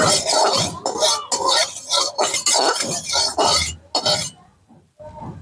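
Metal spatula scraping round and round a metal karahi, spreading hot oil, in quick repeated strokes that stop about three-quarters of the way through.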